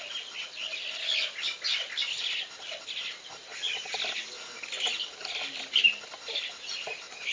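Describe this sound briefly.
Small birds chirping busily and continuously, a chatter of many short high chirps.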